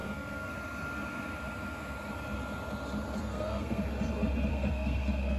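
Chinese diesel air heater running on high: a steady low rumble from its burner and blower fan, with a thin high whine that stops a little past halfway.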